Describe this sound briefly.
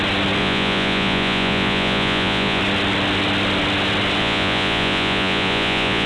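Radio-controlled model airplane's motor and propeller running in flight, heard close up from on board over a steady rush of air.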